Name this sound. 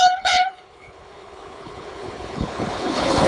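freight train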